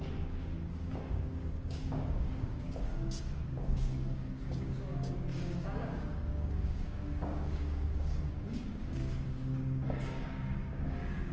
Altes Gymnasium, Oldenburg, Deutschland - enry hall ambience
Altes Gymnasium Oldenburg, entry hall, ambience, sounds of a reheasal from the concert hall above
(Sony PCM D50, Primo EM172)